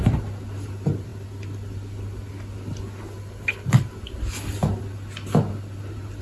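Soft thumps and scuffs of a cat leaping, landing and pouncing on a cushioned sofa, with a soft fluffy ball being handled, heard as a handful of short separate knocks over a low steady hum.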